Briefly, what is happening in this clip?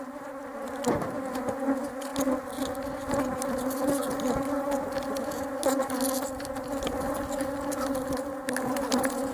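Honeybees buzzing in numbers close around the microphone at the hives: a steady, low hum with scattered short ticks.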